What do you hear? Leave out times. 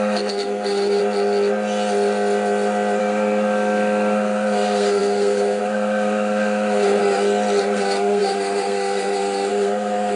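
Luxter electric scroll saw running with a steady hum, its blade cutting through a thin wooden blank.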